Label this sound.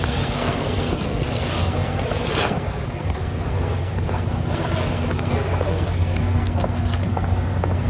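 truck engine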